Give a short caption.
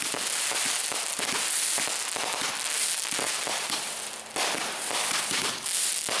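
Backyard consumer fireworks going off in quick succession: a dense stream of bangs and crackling.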